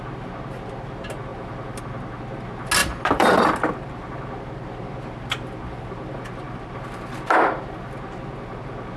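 Metal tools and cylinder-head parts clattering and clinking as they are handled on a workbench: a quick cluster of hits about three seconds in and one sharp knock near seven and a half seconds, over a steady low hum.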